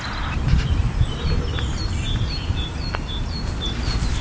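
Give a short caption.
A small bird calling a run of short, high, evenly spaced chirps over a low background rumble.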